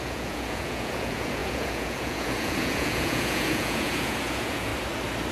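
Sea surf breaking on the shore: a steady rushing wash that swells a little in the middle.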